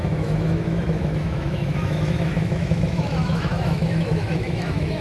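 Steady street traffic rumble with people talking in the background.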